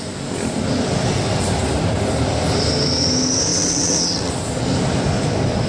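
Sany dump truck running on the road, heard from inside its cab as a steady engine and road rumble. About two and a half seconds in, a high, thin squeal rises over it and lasts about a second and a half.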